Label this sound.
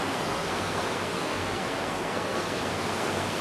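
ocean waves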